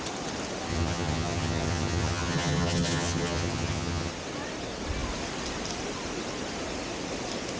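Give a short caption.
Steady rushing of a mountain waterfall.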